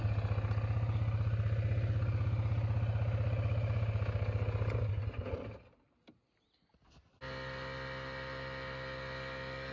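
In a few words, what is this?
ATV engine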